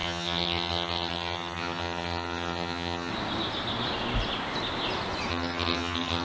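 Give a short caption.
Small birds chirping, many short calls overlapping throughout, over a steady background of outdoor noise.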